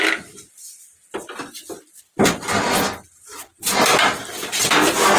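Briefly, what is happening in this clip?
Clicks, knocks and clatter of hard plastic washing-machine casing and a screwdriver being handled while the machine's lid is taken apart.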